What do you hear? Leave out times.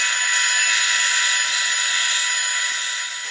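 Woodworking power tools in turn.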